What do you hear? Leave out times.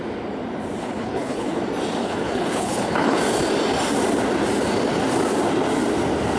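New York City Subway 5 train pulling into the station.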